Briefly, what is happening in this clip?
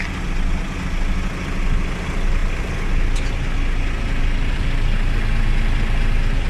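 DAF XF 460 truck's PACCAR MX-13 inline-six diesel idling steadily, heard from underneath the truck.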